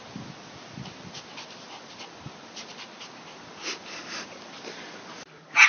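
Pomeranian puppy playing on grass: faint rustling and small soft knocks, then two quick, loud yips in a row near the end.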